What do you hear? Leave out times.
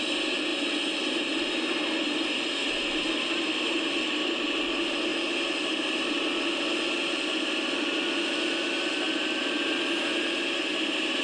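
Turbine sound from a Benedini sound module in an electric RC scale Aerospatiale SA-315B Lama helicopter, a loud, steady hiss and whine from the model on the ground with its rotors turning. A faint whine climbs slowly in pitch, like a turbine spooling up for take-off.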